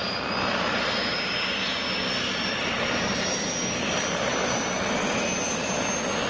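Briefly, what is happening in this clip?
Bell 205A-1 (UH-1H Huey) helicopter's Lycoming T53 turboshaft spooling up during start-up.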